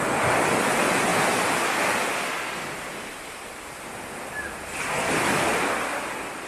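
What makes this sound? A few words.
ocean waves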